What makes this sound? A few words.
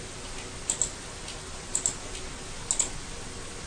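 computer mouse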